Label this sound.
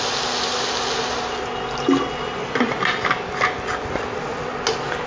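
pouring milk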